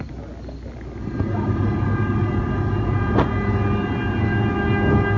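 SBB Re 450 electric locomotive moving along the platform. Its steady electric whine of several tones over a low rumble sets in loudly about a second in, with one sharp clank about three and a half seconds in.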